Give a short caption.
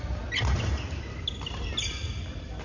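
Badminton rally: sharp racket strikes on the shuttlecock.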